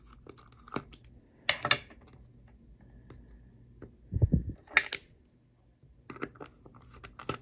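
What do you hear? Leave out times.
A precision screwdriver tip pokes, scrapes and punches through the paper label on a hard drive's metal top cover, giving scattered sharp clicks and short scratchy tearing sounds.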